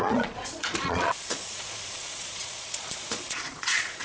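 A short spell of louder noise, then a steady hiss that lasts a little over two seconds.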